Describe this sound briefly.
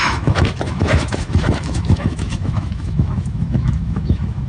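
A horse's hooves cantering on a sand arena just after a jump.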